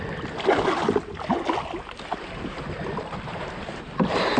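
Water splashing beside a boat as a big largemouth bass is brought to the landing net, with a few sharp knocks near the start and about four seconds in. The sound cuts out completely for a moment near the end.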